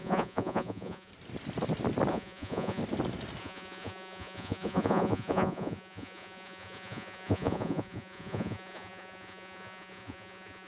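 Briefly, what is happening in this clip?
Voices talking on and off over a steady low rumble from a wooden fishing boat's engine as the boat moves off through the water.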